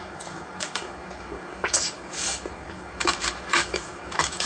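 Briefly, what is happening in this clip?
Chocolate pieces and fingers tapping and clicking against a plastic packaging tray, at irregular intervals.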